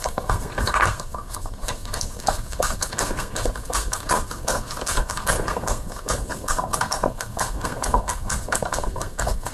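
Rapid, irregular clicking and rattling of the Dyson V10's plastic handle parts as they are worked together by hand.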